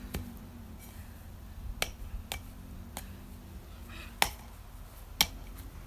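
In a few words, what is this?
baseball bat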